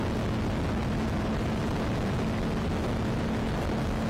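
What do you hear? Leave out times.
Super FJ formula car's 1.5-litre Honda four-cylinder engine at racing speed, heard from inside the driver's helmet over heavy wind rush.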